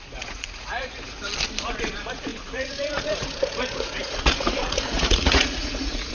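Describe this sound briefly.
Niner Jet 9 RDO mountain bike ridden along dirt singletrack: a steady rolling rumble with frequent sharp clicks and knocks as it goes over bumps.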